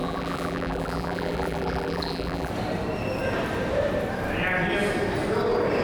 neoscenes: near Flinders Track 1
Melbourne VIC, Australia, 11 June 2011